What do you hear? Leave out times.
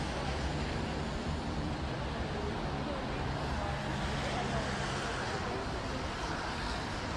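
Road traffic on a wet city street: a steady wash of engines and tyres on the wet road.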